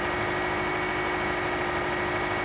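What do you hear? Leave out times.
Chevrolet Ecotec engine idling, heard up close in the engine bay, with a steady whine over the running noise.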